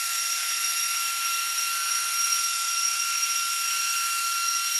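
Festool plunge router running steadily, its 16 mm bit cutting a shallow first pass, about 2 mm deep, of a groove in veneered plywood along a guide rail. It sounds like a steady high whine over a hiss.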